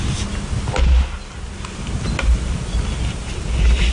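Fiskars splitting axe chopping into a seasoned firewood round: one sharp chop about a second in, then a second, lighter knock about a second and a half later.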